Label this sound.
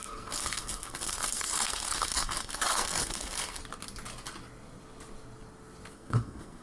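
card pack wrapper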